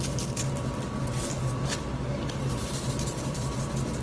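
Seasoning shaken from a spice shaker bottle onto raw beef roast: faint, scattered ticks and scratchy rustles of the bottle and granules, over a steady low hum.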